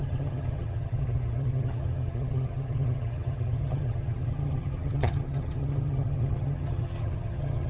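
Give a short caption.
Mini excavator's Kubota D902 three-cylinder diesel running steadily under hydraulic load while the boom and bucket dig soil, with a few short sharp knocks now and then.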